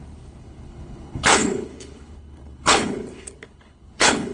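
Three 9mm pistol shots about a second and a half apart, each followed by the ringing clang of a steel dueling-tree paddle being hit and swung over.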